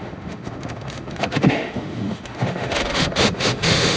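Front sunshade of a Jaguar XJL being forced by hand along its roof track, with the sunroof motor removed: uneven rubbing and scraping broken by sharp clicks, the loudest about one and a half seconds in. The shade is stuck in its track and moves only with effort.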